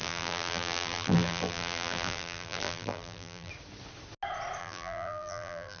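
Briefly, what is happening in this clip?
Scattered knocks and cracks with a stretch of rustling palm fronds from a man cutting at the crown of a palm tree.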